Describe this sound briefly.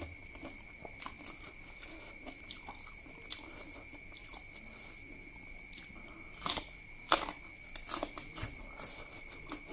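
Close-miked eating sounds: chewing and wet smacks and clicks from a mouthful of duck curry and rice eaten by hand, with a few sharper crunchy clicks. A faint steady high tone sits underneath.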